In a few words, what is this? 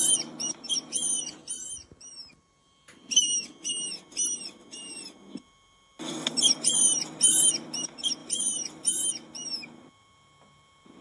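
rodent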